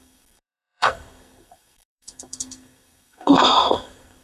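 A single sharp tap about a second in, then a few faint quick clicks of a socket ratchet snugging the crank sensor's 10 mm bolt, and a short sigh near the end.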